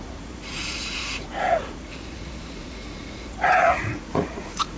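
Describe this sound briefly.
A person sniffing a glass of imperial stout: a few short, airy sniffs and breaths through the nose, with a couple of light knocks in between.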